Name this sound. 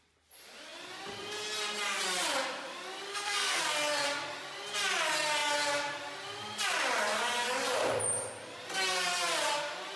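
power tool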